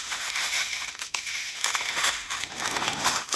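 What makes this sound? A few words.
plastic bag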